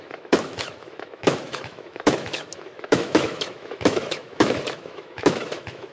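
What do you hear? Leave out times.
A 25 mm fireworks compound cake, the Evolution Fireworks Acatenango, firing. A few bangs come first.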